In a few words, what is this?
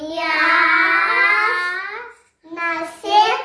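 children singing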